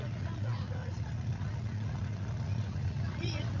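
Several race car engines idling together on the track, a steady low drone with no revving, under faint voices.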